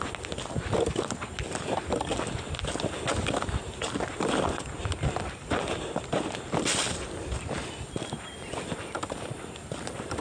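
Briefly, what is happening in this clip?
Footsteps of a person walking along a dirt road: irregular soft footfalls and scuffs at walking pace.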